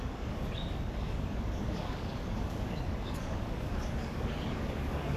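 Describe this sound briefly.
Outdoor city ambience: a steady background hum, typical of distant traffic, with scattered small bird chirps.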